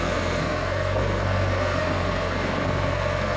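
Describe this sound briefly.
1986 John Deere 410C backhoe loader's diesel engine running steadily while the backhoe boom and bucket are worked hydraulically.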